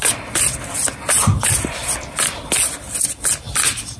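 A large tarot deck, the Light Seer's Tarot, being shuffled by hand, packets of cards passed from hand to hand with short slapping and riffling strokes about three times a second.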